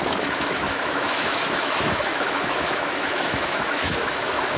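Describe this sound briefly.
Steady rush of a small stream running through snowy woods, with scattered rustles and knocks of outdoor gear being handled.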